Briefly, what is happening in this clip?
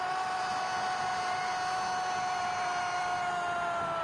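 A football commentator's long, high, held shout of "gol", over steady crowd noise.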